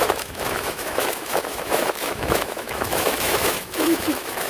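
Footsteps and rustling of people walking along a dirt path, with the handheld camera jostling.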